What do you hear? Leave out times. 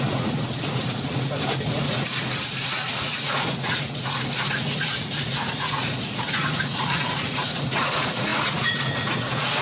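Scattered light metallic clicks of hand tools working on a scooter's belt-drive pulley.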